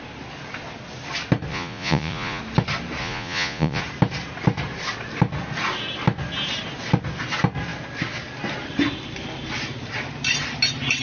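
Butcher's heavy knife chopping mutton on a wooden log chopping block: a run of about a dozen sharp chops, roughly one to two a second.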